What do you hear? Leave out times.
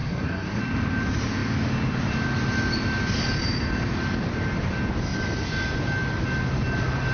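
Double-stack container train rolling past: a heavy, steady rumble of wheels on rail, with a thin high wheel squeal held throughout and scattered clicks.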